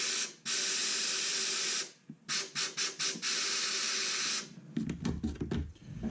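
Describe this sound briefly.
Compressed-air blow gun hissing in a series of bursts as the trigger is pulled and released, forcing air down a clogged sunroof drain tube that has just started to let air through.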